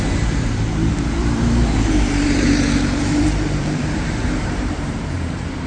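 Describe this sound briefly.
Street traffic: vehicle engines giving a heavy low rumble.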